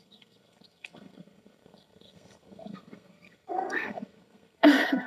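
Soft, low cat sounds from a mother cat nursing her newborn kittens, coming in faint, irregular pulses. Two louder, brief sounds follow, one about three and a half seconds in and one near the end.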